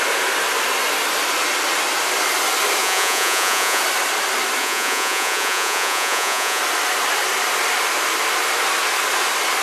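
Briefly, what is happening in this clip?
Handheld hair dryer blowing steadily while a barber dries a man's hair.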